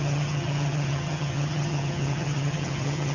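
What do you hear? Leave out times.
40-litre planetary mixer running: a steady low electric-motor hum under a loud mechanical whir.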